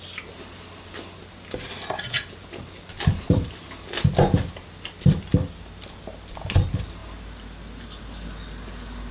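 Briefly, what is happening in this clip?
A person eating from a wooden chopping board.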